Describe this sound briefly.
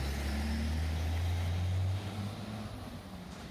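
Street traffic.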